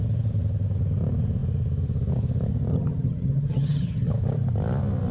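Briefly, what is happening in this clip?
Onboard sound of a Yamaha MT-03 motorcycle being ridden through traffic: the engine runs steadily under load with wind rushing over the microphone.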